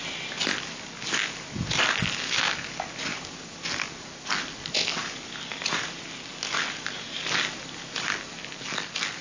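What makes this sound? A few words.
footsteps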